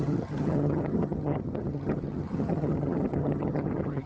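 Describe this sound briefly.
Wind buffeting the microphone in uneven gusts, with voices in the background.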